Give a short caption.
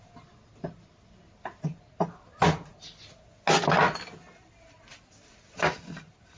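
Hand tools knocking on wood.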